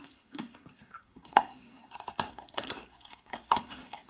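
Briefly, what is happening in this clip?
A person biting and chewing hard clear ice.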